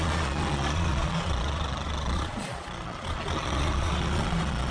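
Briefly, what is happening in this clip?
Kubota tractor's diesel engine running under load as it drags a disc plough and pushes mud with its front blade, its note and loudness shifting as the load changes.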